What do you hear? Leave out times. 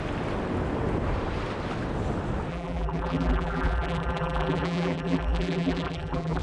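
Ocean surf breaking and washing over shallow water, with wind buffeting the microphone in a steady low rumble.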